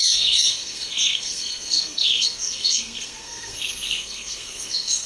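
Birds chirping in the background: quick, high chirps repeated again and again, fainter after the first second.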